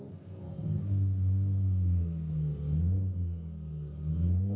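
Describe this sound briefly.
3.6-litre V6 of a 2015 Dodge Charger SXT through aftermarket Flowmaster mufflers, heard at the tailpipes: the engine is blipped again and again, each rev rising and falling quickly over the idle drone.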